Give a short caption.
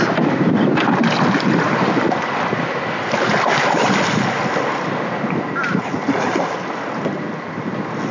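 Wind buffeting the microphone and water moving around a small open skiff.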